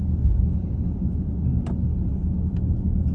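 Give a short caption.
Cabin noise of an Airbus A350-900 taxiing: a steady low rumble from its Rolls-Royce Trent XWB engines at taxi power and the wheels rolling over concrete.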